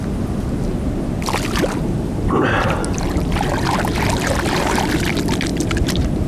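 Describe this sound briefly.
Hands splashing and rubbing in shallow pond water, rinsing off: a run of small splashes and drips.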